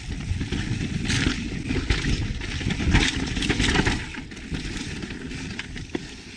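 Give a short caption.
Yeti SB150 mountain bike ridden fast down rocky dirt singletrack: tyres crunching and skidding over dirt and stones, the bike rattling over bumps, and wind buffeting the camera microphone. The sound is unsteady throughout.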